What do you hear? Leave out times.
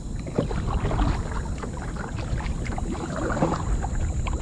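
Water splashing and sloshing around a kayak.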